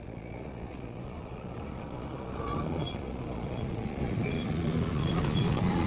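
A truck engine running, growing steadily louder over the last few seconds as it draws near.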